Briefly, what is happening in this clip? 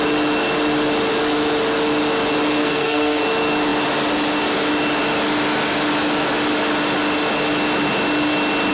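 Sherwood drum sander running steadily with its dust extraction, a constant whir with a steady hum, while an end-grain chopping board is fed through on the conveyor belt.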